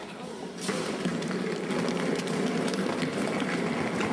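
Wheels of many rolling suitcases rattling over a paved street, with scattered small clicks and knocks. The sound swells about a second in and then holds steady.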